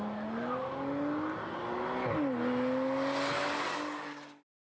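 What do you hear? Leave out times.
Car engine accelerating hard.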